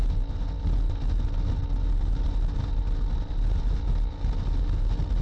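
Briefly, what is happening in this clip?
Loud, steady wind rush on a bike-mounted camera microphone at highway speed, over the even drone of a Honda CRF250L's single-cylinder engine cruising.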